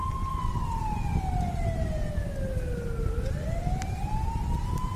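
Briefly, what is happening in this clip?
Emergency siren wailing.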